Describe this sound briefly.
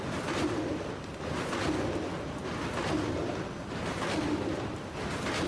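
Automatic three-colour flexo printer-slotter-rotary die cutter running, feeding corrugated carton blanks through its rollers onto the outfeed conveyor.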